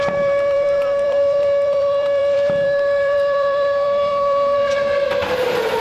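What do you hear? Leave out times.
A long horn or siren blast held on one steady pitch.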